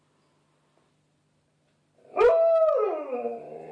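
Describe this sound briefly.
Alaskan malamute howling.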